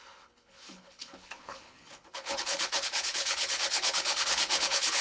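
Hand sanding on a fiberglass rocket body tube, scuffing the surface beside a fin slot to prep it for epoxy bonding. A few light rubs at first, then about two and a half seconds in quick, even back-and-forth strokes, about six a second.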